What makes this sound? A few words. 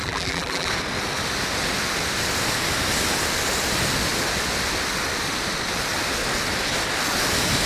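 wind noise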